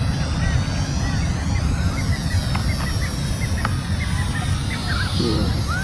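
Birds chirping and calling, with one longer rising-and-falling call and a sharp click near the end, over a low wind rumble on the microphone. The faint whine of the Volantex Trainstar Mini's electric motor rises and falls as the plane flies overhead.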